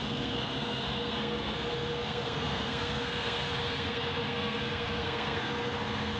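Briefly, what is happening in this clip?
Sukhoi Superjet 100's twin PowerJet SaM146 turbofans running at taxi power, a steady jet whine with a constant hum-like tone.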